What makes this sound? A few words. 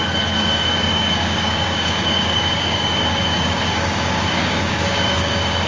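train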